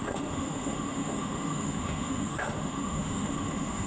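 Marie biscuits frying in melted ghee in a metal kadai, a steady low sizzle, with two light clicks of a slotted steel spoon against the pan, about a third of a second in and again about two and a half seconds in.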